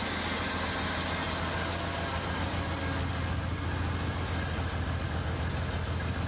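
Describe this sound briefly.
2004 Cummins ISX EGR inline-six turbo diesel running steadily on a test stand, with a hard diesel clatter.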